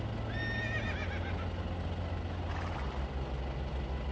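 Horse whinnying, a neigh that wavers in pitch about half a second in, with a second one starting just at the end, over a steady low hum.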